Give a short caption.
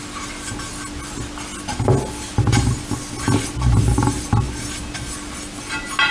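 Pastry brush rubbing oil over a pan.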